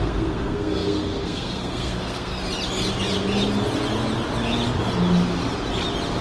Am Leystapel, Thunmarkt, Köln - rush hour /w Rose-ringed parakeet
gathering place of Rose-ringed parakeets (Halsbandsittich, Kleiner Alexandersittich, Psittacula krameri). There are thousands living in Cologne. At this place near a busy road, hundreds of them gathering in a few trees in the evening.
(Sony PCM D50)